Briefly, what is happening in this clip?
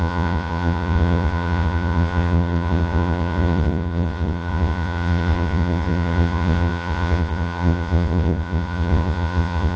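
Wind buffeting the microphone of a camera on a road bike moving at racing speed, with a steady high two-note whine running throughout.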